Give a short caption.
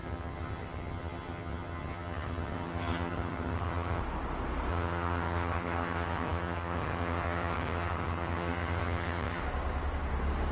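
Road traffic at a junction: a steady low engine hum from a car idling close by, with the noise of passing traffic swelling and fading.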